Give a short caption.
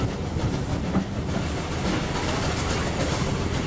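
Steam-hauled heritage train running, heard from a carriage window: the steady rumble and clatter of the coach wheels over the rails, with the steam locomotive working up ahead.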